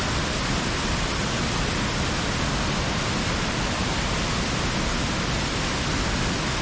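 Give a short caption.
The Rhine rushing over the rocks and rapids of the Rhine Falls: a loud, steady rush of white water.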